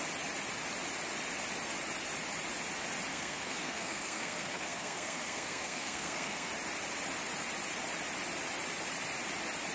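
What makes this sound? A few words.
river rapids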